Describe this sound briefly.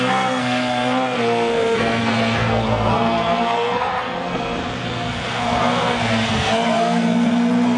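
Race touring car engines at full throttle on a hillclimb: an NSU TT revs hard past and away.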